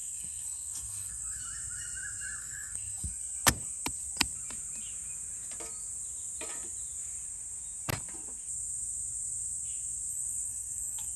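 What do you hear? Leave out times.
Rural outdoor ambience: a steady high-pitched insect drone, with a bird chirping in short repeated notes and a few sharp knocks.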